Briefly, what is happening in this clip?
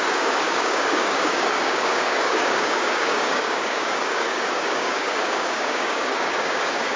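Shallow mountain river running over rocks: a steady, unbroken rush of water.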